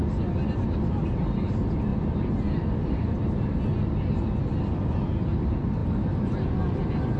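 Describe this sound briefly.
Steady cabin noise inside an Airbus A320neo in flight: an unbroken drone of airflow and CFM LEAP-1A engine noise, deepest in the low end, with a faint steady tone on top.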